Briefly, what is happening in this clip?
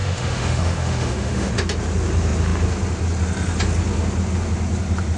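Jeep 4x4 engines labouring while rock crawling up a ledge.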